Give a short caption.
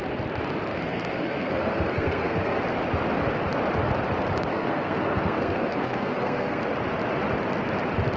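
Steady rushing of floodwater pouring along a flooded street, with wind gusting on the microphone.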